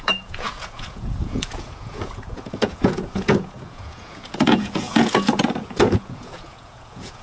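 Irregular knocks and thumps on a small boat, with a low rumble underneath; the loudest knock comes about six seconds in.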